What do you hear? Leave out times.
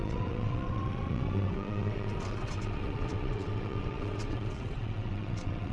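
Fendt 724 Vario tractor's six-cylinder engine running steadily as it drives and turns with a front snow plough, with a whine that rises and falls with its speed. Sharp clicks are scattered throughout.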